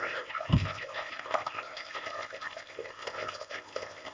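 Water pouring from a pipe spout into a full basin and splashing as hands scoop it up onto a face, with a low thump about a second in.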